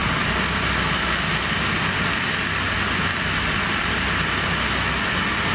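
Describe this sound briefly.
Cessna 208B Caravan's turboprop engine and propeller running steadily in flight.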